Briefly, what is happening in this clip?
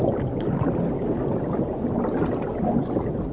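Muffled underwater ambience: a low, steady rumbling wash with faint scattered crackles.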